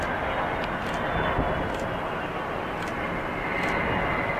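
Jet engines of a Boeing 757 airliner landing, a steady rushing roar with a faint whine that grows louder about three and a half seconds in as the main wheels touch down.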